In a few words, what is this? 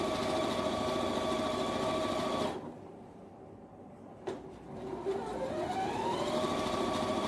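sewing machine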